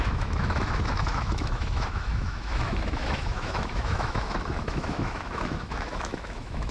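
Wind buffeting the microphone of a bike-mounted camera, with mountain-bike tyres crunching over a loose rocky dirt trail and the bike rattling and knocking over the bumps at speed.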